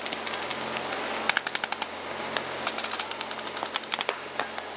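Paintball markers firing in quick strings of sharp pops, several shots a second, over a steady low hum.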